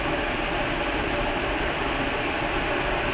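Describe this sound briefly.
Cremation furnace's burner and combustion blower running steadily with a loud, even rushing noise.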